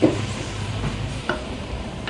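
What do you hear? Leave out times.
A pot of lentils (dal) boiling hard, bubbling and spattering.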